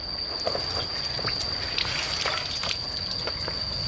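Water splashing and trickling, with scattered short splashes, over a steady high-pitched whine.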